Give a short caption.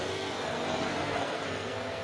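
A pack of dirt late model race cars' V8 engines running at speed, with engine pitch rising and falling as they go through the turn.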